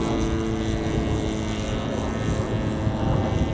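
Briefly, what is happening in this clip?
106-inch Hangar 9 Piper Cub radio-control plane flying overhead.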